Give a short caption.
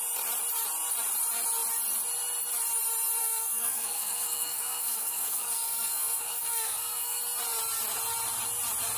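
Dremel 8100 cordless rotary tool running steadily at high speed, its bit grinding into metal: a steady high whine over a grinding hiss.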